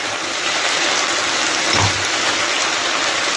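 Cabbage, potato, carrot and mushrooms sizzling steadily in a frying pan, with one soft knock of the spatula against the pan about one and a half seconds in.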